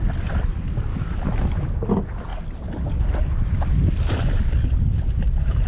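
Wind rumbling on the microphone over lapping water, with a few short splashes from a hooked lake trout thrashing at the surface beside a kayak as it is netted.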